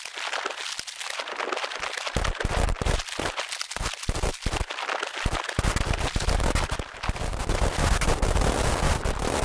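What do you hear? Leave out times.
Metal spoon and tea-bag staple arcing inside a running microwave oven.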